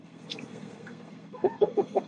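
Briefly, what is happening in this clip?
Birds chirping.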